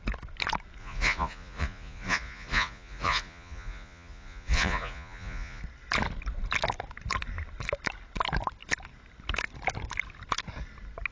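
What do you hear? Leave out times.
Underwater water noise around a camera moving through shallow water.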